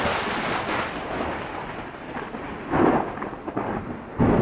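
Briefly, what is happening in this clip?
Thunder.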